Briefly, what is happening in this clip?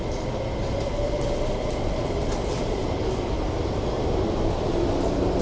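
MTR SP1900 (IKK-train) electric multiple unit heard from inside the car, pulling away and gaining speed.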